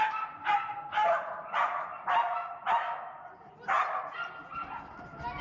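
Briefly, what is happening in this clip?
A kelpie barking excitedly during an agility run, short high-pitched barks in rapid volleys almost without pause.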